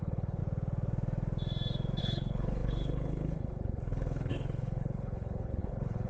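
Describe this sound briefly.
Royal Enfield Classic 350's single-cylinder 349 cc engine thumping through its exhaust while riding. Its pitch rises and falls a few times with throttle and gear changes.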